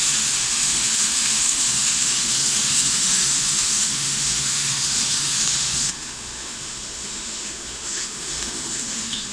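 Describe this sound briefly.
Chopped tomatoes and onions sizzling in olive oil in a nonstick frying pan while being stirred with a silicone spatula.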